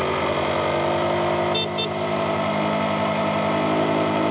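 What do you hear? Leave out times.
Single-cylinder four-stroke motorcycle engine running at steady revs under way.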